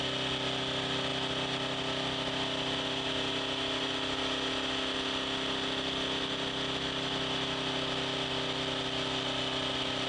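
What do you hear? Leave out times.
Engine of a tracked wheel trencher running steadily under load.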